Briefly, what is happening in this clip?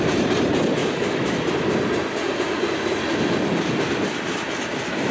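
Freight train rolling past at speed.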